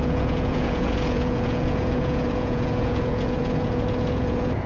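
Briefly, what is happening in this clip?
Diesel engine roar of an Alexander ALX400 double-decker bus running under way.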